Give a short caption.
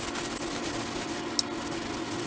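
Rag rubbing along a stained wooden rifle stock in repeated wiping strokes, taking off the excess wood stain.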